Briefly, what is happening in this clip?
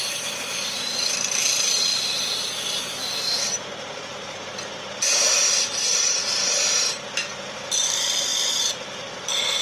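Wood lathe spinning a wooden spindle while a hand chisel cuts into it, a scraping sound that comes and goes in bursts as the tool is pressed in and eased off, with quick short cuts in the latter half.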